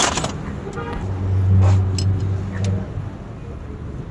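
A motor vehicle's engine running in the background: a low hum that swells to its loudest about two seconds in and fades after three. A few sharp metallic clicks come from tools and parts being handled at the engine.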